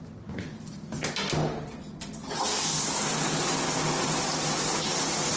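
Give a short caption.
A few knocks and clicks as the shower is handled.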